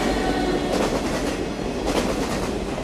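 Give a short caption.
A train sounds its horn.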